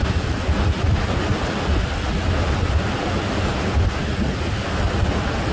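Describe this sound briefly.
Small waterfall rushing down a rocky creek cascade: a steady, even rush of water, with irregular low thumps now and then.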